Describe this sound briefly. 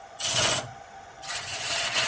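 A lathe gouge cutting into a spinning wooden log, giving bursts of scraping and shaving noise over a steady hum.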